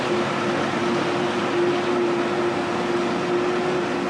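Street-washing truck running as it moves slowly away on a wet road: a steady hum over an even hiss of water and tyres.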